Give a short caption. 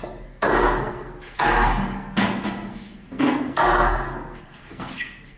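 A claw hammer strikes a wood chisel, cutting into a wooden door frame.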